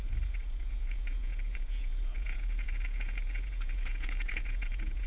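Outboard motor running steadily, with a light, flickering rattle over its low drone.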